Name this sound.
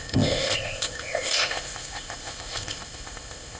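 car suspension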